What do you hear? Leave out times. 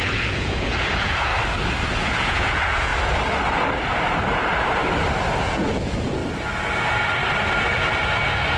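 Two Boeing 737 airliners taking off in turn, their engines at take-off thrust.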